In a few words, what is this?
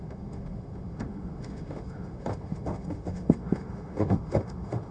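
hand tools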